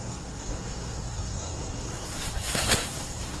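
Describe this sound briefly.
Climbing rope being hand-coiled into a butterfly coil: soft rope swishes with a few sharp slaps and clicks scattered through, over a steady high chirring of insects.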